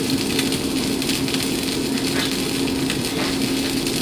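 A small bluegill fillet frying in olive oil in a nonstick pan: a steady, quiet sizzle with many fine crackles as it browns, nearly done. A low steady hum sits underneath.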